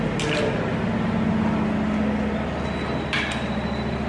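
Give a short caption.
Foil-lined paper cupcake liners being set into a metal muffin tin.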